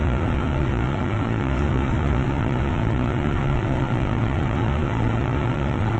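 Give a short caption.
Steady low hum over a faint even hiss, like a fan or other appliance running, unchanging throughout.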